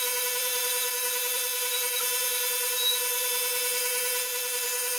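Electric wood lathe running steadily with nothing cutting: an even motor hum with one constant tone.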